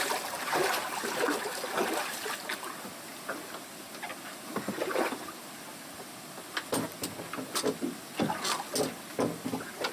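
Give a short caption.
Rustling water and handling noise.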